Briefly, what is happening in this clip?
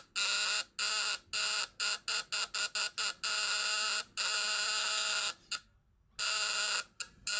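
Vibrating contact breaker (platina) of a homemade 12-volt fish shocker buzzing loudly as it drives the step-up coil with two 100-watt bulbs as load. The buzz cuts on and off in a rapid string of short pulses.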